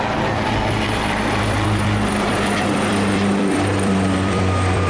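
A twin-turboprop plane and a helicopter flying together overhead: a loud, steady propeller and rotor drone with a low hum that shifts slightly in pitch about halfway through.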